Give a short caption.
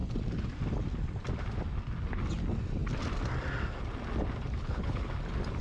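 Wind buffeting an action camera's microphone on a fast mountain-bike descent, mixed with tyre noise on the dirt trail and many short knocks and rattles of the bike over bumps.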